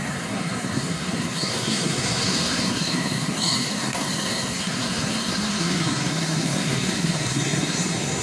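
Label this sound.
vehicle engine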